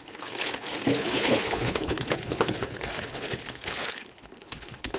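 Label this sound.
handling noise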